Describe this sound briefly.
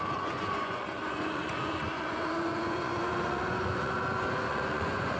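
Sur-Ron electric dirt bike pulling away and accelerating.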